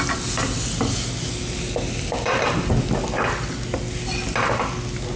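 Butter sizzling quietly in a sauté pan as it starts to brown, with a few scattered sharp knocks of kitchen utensils.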